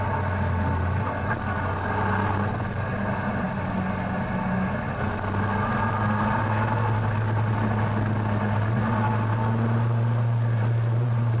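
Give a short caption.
Kawasaki ZRX1200R motorcycle's inline-four engine running under way, heard from the rider's seat. The engine note holds steady, rises a little.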